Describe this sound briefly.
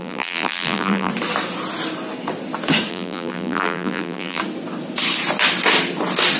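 A square of origami paper being folded corner to corner and creased along the diagonal.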